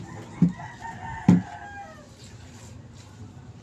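A rooster crowing once in the background for about two seconds, while two dull knocks sound on a floor tile as it is tapped down into its mortar bed, about half a second and one and a half seconds in.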